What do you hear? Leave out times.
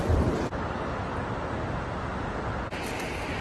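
Wind buffeting the phone's microphone over the sound of sea surf breaking, a steady rushing noise with a low rumble.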